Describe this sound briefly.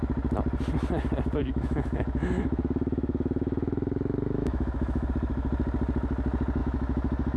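KTM Duke 690 single-cylinder engine, with an Akrapovic exhaust and a decat link, heard from the saddle while riding. Its pitch rises and drops through gear changes.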